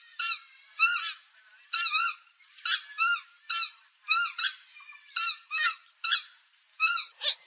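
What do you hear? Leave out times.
Purple swamphen calling.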